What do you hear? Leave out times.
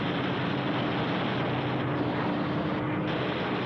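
Steady drone of propeller aircraft piston engines in flight, with a low engine hum holding a near-constant pitch.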